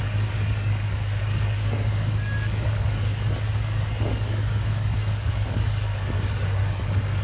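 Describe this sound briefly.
Polaris Ranger XP 800 side-by-side driving at a steady speed on a dirt road: an even, steady engine drone with tyre noise from the dirt surface.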